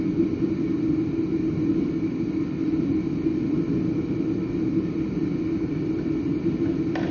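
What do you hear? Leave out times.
A machine running with a steady low drone that does not change.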